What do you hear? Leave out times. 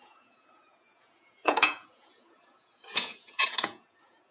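Metal spoon and ceramic plate knocking and clattering against a stainless steel pot as a plate is set upside down on the food in the pot, about ten clinks and knocks in all. The first knock rings on briefly.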